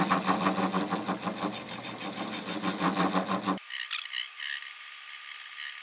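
Atlas 618 lathe running, turning a cast-iron chuck back plate, with a steady, rhythmic scraping and rasping. About three and a half seconds in, the low part of the sound cuts off abruptly, leaving only a thin high hiss.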